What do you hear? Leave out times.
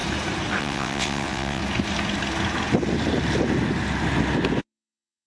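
1957 Chevrolet Bel Air's 283 cubic-inch Power Pack V8 running through its dual exhaust as the car drives by at low speed.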